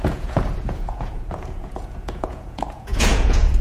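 Footsteps on a hard floor, a run of short sharp steps about three a second, then a louder rush of noise with a low rumble for most of the last second.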